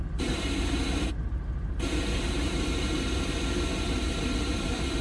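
Original AM/FM radio of a 1973 Chevrolet Corvette hissing loud static, cutting out twice in the first two seconds and then hissing steadily: the radio only partly works. Underneath runs the low steady hum of the idling V8.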